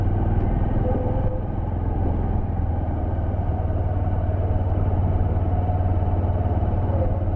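Motorcycle engine running steadily as the bike is ridden, a constant low drone with no change in pace.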